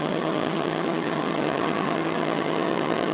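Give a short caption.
Radio-controlled scale MAN tipper truck and Liebherr excavator running together, a steady mechanical drone of their motors and drives.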